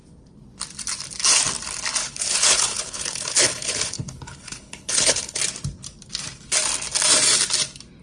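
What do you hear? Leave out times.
Crinkly plastic food packaging being opened and handled, crackling and rustling in loud irregular bursts.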